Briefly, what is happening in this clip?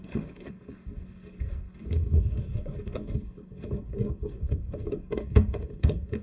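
Irregular clicks, taps and knocks of a screwdriver and fingers working the plastic base and terminal screws of a wall thermostat while it is wired, over a steady low hum.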